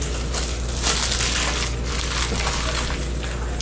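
Plastic wrapping crinkling and crackling in hands, with some tearing, as a shrink-wrapped box of trading cards is opened.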